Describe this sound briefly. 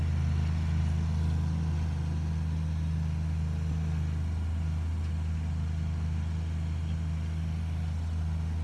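Diesel engine of a Bitelli BB632 asphalt paver idling steadily with a low, even hum.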